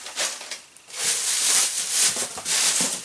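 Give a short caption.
Bubble wrap and plastic packing crinkling and rustling as the packed box is rummaged through.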